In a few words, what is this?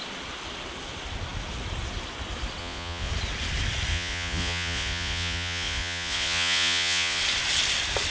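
frying meat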